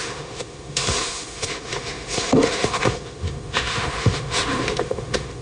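Paper pages of a picture book rustling as they are turned and the book is handled, with small clicks and one sharp knock about two and a half seconds in.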